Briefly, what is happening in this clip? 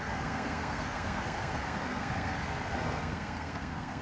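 Steady road noise of a moving car heard from inside the cabin: a low tyre-and-engine rumble under an even rushing hiss.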